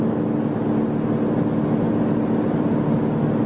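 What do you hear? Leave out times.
Light single-engine aircraft's engine and propeller running steadily in level flight, heard inside the cabin: a loud, even drone with a few constant pitches over a rush of air.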